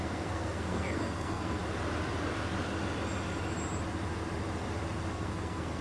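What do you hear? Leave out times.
Steady road traffic at an intersection: cars and motorbikes passing, with a low engine hum under the noise of tyres.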